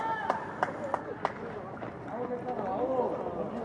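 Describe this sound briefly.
Several men's voices shouting and calling out on a baseball field, overlapping one another, with scattered sharp claps or knocks.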